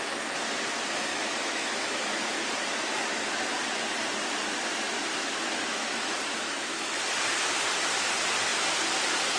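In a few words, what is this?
running water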